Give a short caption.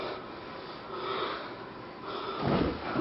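Heavy breathing: rapid, repeated breaths one after another.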